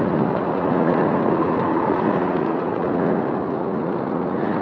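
Steady rushing noise of a bicycle being ridden along a city street: tyre and wind noise, with motor traffic alongside.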